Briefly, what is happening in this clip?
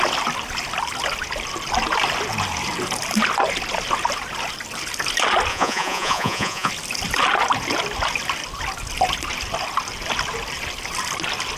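Wooden canoe paddle dipping and pulling through lake water, with water trickling and dripping off the blade.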